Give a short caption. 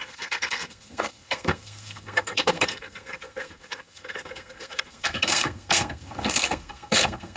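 Socket ratchet wrench clicking in runs of quick clicks as bolts are tightened, between single metallic clinks of parts being fitted.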